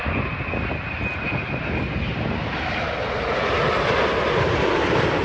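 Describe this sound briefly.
Jet airliners passing low overhead on landing approach, one after another: first a four-engined Airbus A380.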